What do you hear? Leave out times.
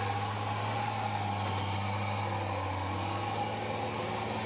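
Diesel engine of a Hino 500 tandem-axle dump truck running hard as the truck works slowly closer and past, growing louder, with a thin steady high whine above the engine note.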